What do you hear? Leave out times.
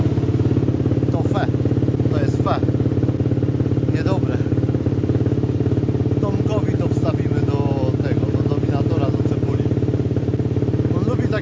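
Dirt bike engine idling steadily through an FMF exhaust.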